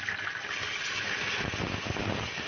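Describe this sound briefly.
Soaked black chickpeas dropped into hot mustard oil in a pressure cooker, sizzling loudly the moment they land, as the water on them flashes to steam.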